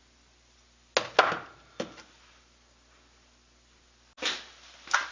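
Broken chunks of zeolite rock knocking against each other and on a countertop as they are handled and set down: two sharp knocks close together about a second in, another soon after, then two more near the end.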